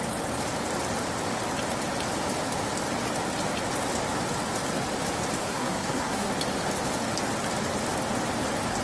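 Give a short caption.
Heavy rain falling steadily, with the odd sharp drop hit standing out.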